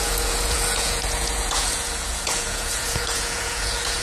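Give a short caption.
UAZ off-roader's engine heard as a faint, steady low rumble, with scattered sharp clicks and snaps throughout.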